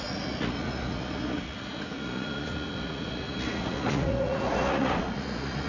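London Underground Northern line train (1995 Stock) rumbling to a stop alongside the platform, with several loud, sharp sounds in the second half as it comes to a stand and its doors slide open.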